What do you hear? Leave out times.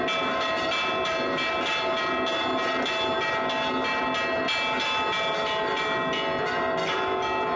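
Church bells ringing a rapid, continuous repique, struck by clappers pulled on ropes, heard loud and close from inside the bell tower. Several bells ring at once, so the struck notes overlap into a dense wash of ringing.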